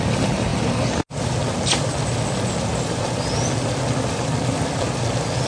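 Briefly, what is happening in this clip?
Chicken liver adobo simmering in a wok: a steady bubbling hiss of the reducing sauce, with a few sharp pops.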